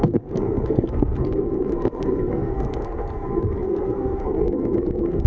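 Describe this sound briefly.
Underwater sound recorded by a submerged camera: a steady muffled hum and rumble of moving water, with no distinct events.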